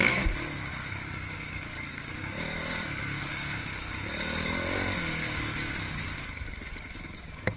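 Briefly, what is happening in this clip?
Honda motocross bike's engine racing at high revs, heard close from a camera on the bike.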